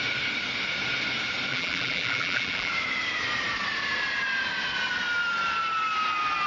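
Jet engine whine over a rushing hiss: two steady whistling tones that begin falling in pitch about two and a half seconds in and keep gliding down, as a turbine does when it spools down.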